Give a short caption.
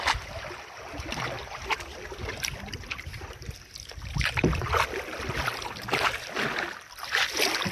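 Small wooden canoe being paddled.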